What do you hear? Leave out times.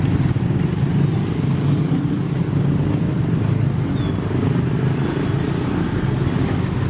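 Small motorcycle and scooter engines running past in a steady stream of traffic, with a car engine among them.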